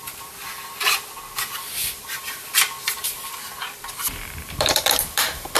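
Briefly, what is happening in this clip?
Hands handling a plastic power adapter, its cord and a small plastic Wi-Fi router (Xiaomi Mi Router Mini).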